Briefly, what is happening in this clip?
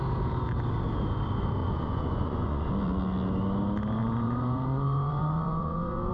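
Motorcycle engine heard onboard at track speed under heavy wind rush. The engine note sinks as the bike slows.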